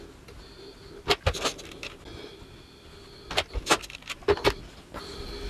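Small handling sounds of fabric and a clear plastic quilting ruler being folded, smoothed and shifted on a wool felt pressing pad: a few short, light clicks and taps in two clusters, one about a second in and another from about three and a half seconds, over a quiet background.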